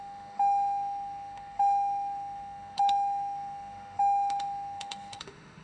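Toyota 4Runner's dashboard warning chime, brought on by switching the ignition on: a single-pitched ding repeating about every 1.2 seconds, fading after each strike, then stopping. A few light clicks from the switch panel's buttons being pressed near the end.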